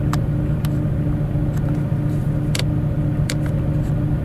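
Chevrolet Aveo's 1.6-litre four-cylinder petrol engine idling with a steady hum, with a few light clicks over it.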